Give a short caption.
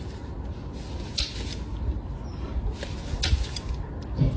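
Handling and tool noise as a farrier works on a Shire horse's rear hoof set on a metal hoof stand: scattered sharp clicks and soft scrapes.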